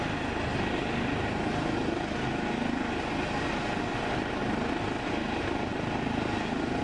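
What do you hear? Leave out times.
Eurocopter EC135 air-ambulance helicopter running on the ground with its rotor turning: a steady turbine whine over the rush of the main rotor, unchanging throughout.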